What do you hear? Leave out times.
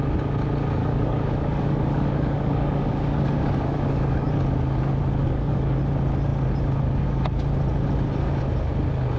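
Honda Recon 250 ATV's single-cylinder four-stroke engine running steadily under way on a rough dirt trail, its low engine note holding even throughout.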